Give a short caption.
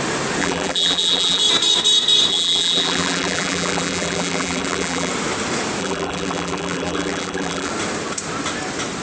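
Steady engine and road noise heard from inside a moving city bus.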